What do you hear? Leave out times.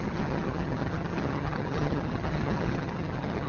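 Steady, loud wind buffeting on the microphone over the running noise of a moving vehicle, as when filming while riding through city streets.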